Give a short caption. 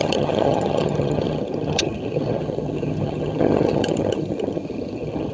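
Mountain bike descending a dirt trail: a rushing noise of tyres rolling over dirt that rises and falls with speed, broken by a few sharp clicks and rattles from the bike over bumps.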